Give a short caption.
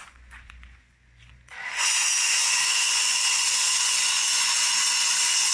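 Angle grinder cutting through a reinforced concrete slab.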